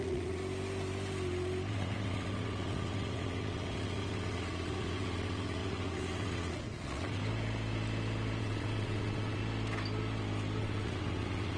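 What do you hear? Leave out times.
Small engine driving the Kranman P25 log processor runs steadily throughout. Its note shifts several times as the hydraulics are worked.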